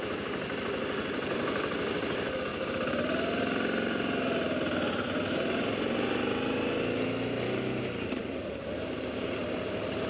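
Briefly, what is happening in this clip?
BMW G650GS single-cylinder motorcycle engine running while riding in city traffic.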